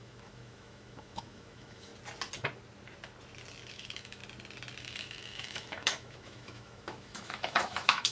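Protective plastic film being peeled off a new iPhone 6S screen: a crackly peeling hiss lasting a couple of seconds from about three seconds in. Around it are sharp clicks and taps from handling the phone and box, loudest near the end.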